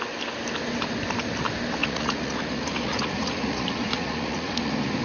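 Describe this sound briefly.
Puppies crunching dry food from bowls: many small scattered crunches and clicks.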